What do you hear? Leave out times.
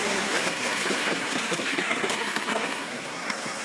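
Load of rocks and soil sliding out of a raised dump truck bed and pouring onto a pile: a steady rushing noise with no pauses.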